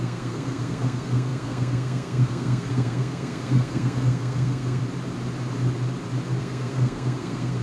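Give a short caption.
Loud, steady drone of a ship's engine-room ventilation and machinery: a low hum with an even hiss above it.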